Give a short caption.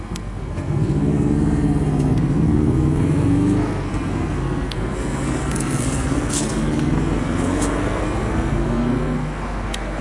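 A road vehicle accelerating past.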